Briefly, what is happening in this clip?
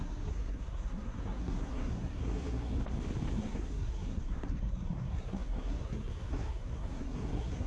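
Steady low rumble of wind buffeting the microphone of a camera on a moving car, with road noise underneath.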